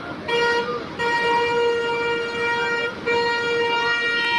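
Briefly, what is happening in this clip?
Vehicle horn honking in repeated blasts.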